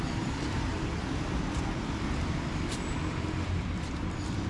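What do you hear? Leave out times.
A road vehicle's engine running in traffic with steady road rumble. Its pitch rises and falls as it speeds up and slows.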